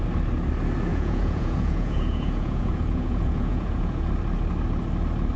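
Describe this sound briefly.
Mitsubishi Fuso truck's diesel engine running steadily while its hydraulic jack legs lift the truck's front end.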